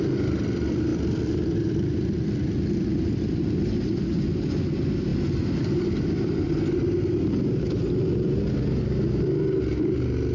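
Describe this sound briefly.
Engines of several ATVs (quad bikes) running as a line of them rides past one after another over a rough track, revving with pitch rising and falling.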